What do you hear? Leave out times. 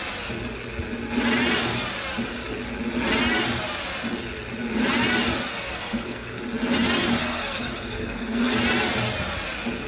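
Electric drill boring into glazed ceramic wall tile.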